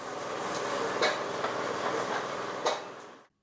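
Wood and charcoal fire burning in a metal cookstove under a pot: a steady hiss full of small crackles, with a couple of sharper pops, about a second in and near the end. It fades in at the start and stops about three and a half seconds in.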